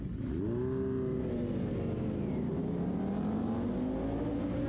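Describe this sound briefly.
Sport motorcycle engine accelerating hard through the gears, heard from the rider's seat. Its pitch dips and climbs again early on.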